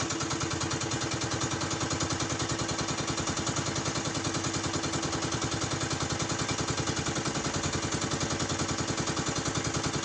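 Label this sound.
engine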